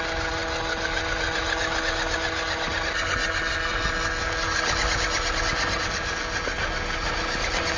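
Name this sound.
RC car motor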